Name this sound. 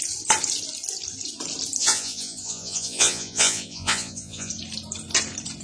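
frying garlic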